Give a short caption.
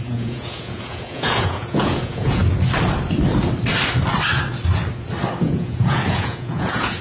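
Irregular soft knocks, footsteps and rustling as one person leaves the lectern and another steps up to it.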